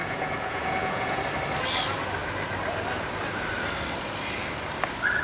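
Harbour ambience with a steady low mechanical hum from the moored fishing boats, a single sharp click about four and a half seconds in and a brief higher-pitched sound near the end.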